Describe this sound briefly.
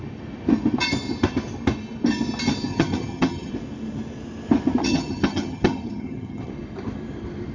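Passenger train of LHB coaches rolling past.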